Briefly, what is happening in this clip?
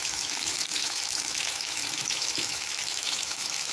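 Beef köfte patties frying in oil in a pan, a steady sizzle with a dense crackle of fine pops as their undersides brown.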